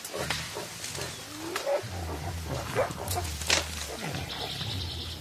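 Mountain gorillas calling to one another with low, drawn-out rumbles, three in a row, mixed with short calls that slide in pitch and a few sharp clicks.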